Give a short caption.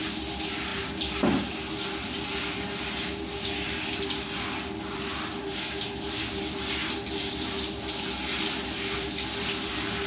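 Handheld shower head spraying water over a dog's coat and onto a tiled floor: a steady rush of water with a steady hum underneath.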